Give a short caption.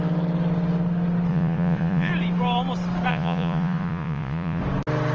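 Nissan 350Z's V6 heard from inside the cabin at highway cruise, a loud steady exhaust drone.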